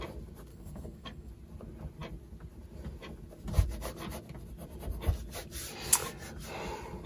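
Pencil lead scratching faintly on toned sketchbook paper in short drawing strokes. Soft knocks about three and a half and five seconds in, and a sharper click about five and a half seconds in.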